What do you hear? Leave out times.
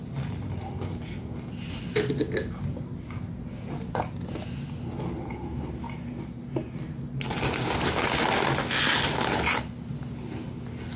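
Plastic chip bag crinkling and rustling as it is handled and opened.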